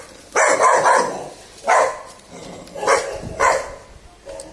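A Rottweiler barking: about six loud, separate barks at an uneven pace.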